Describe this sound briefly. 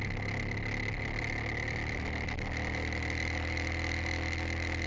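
Motorcycle engine running while riding, heard from the rider's own bike, with steady road and wind noise.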